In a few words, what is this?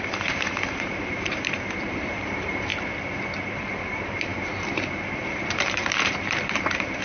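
snack wrapper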